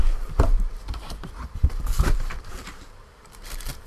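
Cardboard box being opened by hand: a loud knock at the start, then several more knocks and clicks with rustling and tearing of cardboard and paper.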